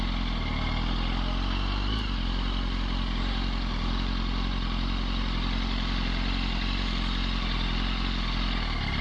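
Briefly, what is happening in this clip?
A 2005 Yamaha R1's inline-four engine with an Akrapovic exhaust runs at a steady cruise, with a constant rush of road and wind noise.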